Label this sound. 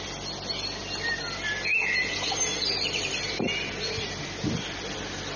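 camera trap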